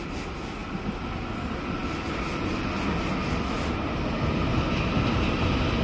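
An electric train approaching out of a tunnel. Its rumble grows steadily louder, with a faint steady high whine coming in partway through.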